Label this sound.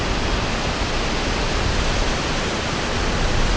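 wind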